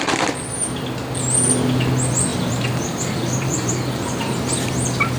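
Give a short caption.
Domestic cat purring steadily while being stroked, with small birds chirping faintly in the background.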